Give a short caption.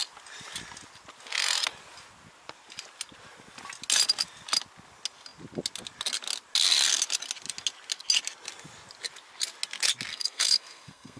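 Via ferrata lanyard carabiners clicking and scraping along the steel safety cable in irregular bursts as the climber moves up the rock.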